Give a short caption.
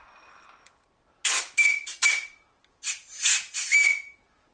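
Metal lathe running with a steady whine while a chucking reamer is fed into a drilled hole and withdrawn.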